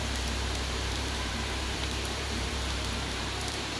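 Masala dosa sizzling steadily on a hot tawa: a soft, even hiss, with a steady low hum underneath.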